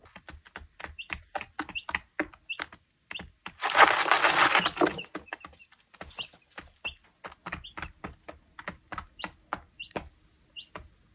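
Young chicks in a brooder giving short high cheeps now and then, over a string of light clicks and taps from pecking and scratching in wood shavings. A rustle lasting about a second comes around four seconds in.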